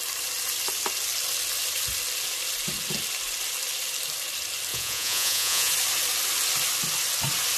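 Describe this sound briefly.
Sliced onions and green chillies sizzling in hot oil in a nonstick pot while a spatula stirs and scrapes them.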